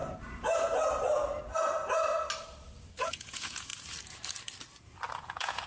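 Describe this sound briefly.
A dog barking repeatedly in short, pitched barks.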